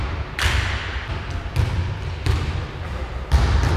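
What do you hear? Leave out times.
Basketball bouncing on a hardwood gym floor.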